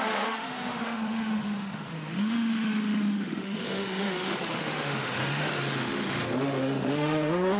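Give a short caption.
Rally cars at full speed one after another in three passes, engines revving hard through the gears with the pitch climbing and dropping at each shift.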